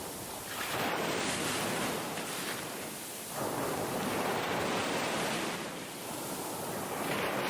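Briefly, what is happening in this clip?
Ocean surf.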